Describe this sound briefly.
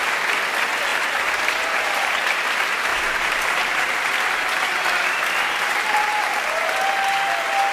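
Concert hall audience applauding steadily, with scattered shouts and cheers through the clapping.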